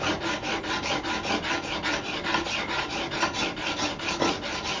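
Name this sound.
sharpening stone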